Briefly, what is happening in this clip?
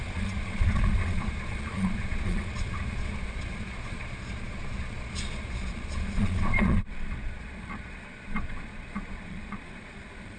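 Steady low drone and wind rumble of a light airplane in flight, heard from a wing-mounted camera.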